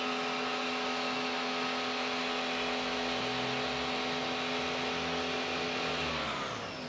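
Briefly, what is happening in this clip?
Electric pressure washer's motor running with the hiss of the spray.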